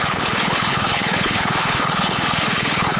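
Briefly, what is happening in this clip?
Band saw running steadily while its blade cuts through a thick block of wood.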